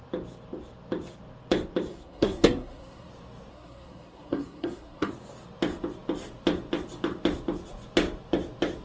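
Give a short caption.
Chalk in a holder writing on a green chalkboard: short taps and scratches, one for each stroke, coming in quick clusters as characters are written, with brief pauses between them.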